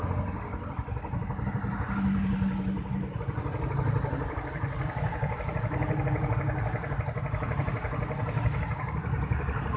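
Suzuki motorcycle engine running steadily while the bike is ridden at about 45–50 km/h, its crankcase oil drained, with a steady hiss of wind and road noise.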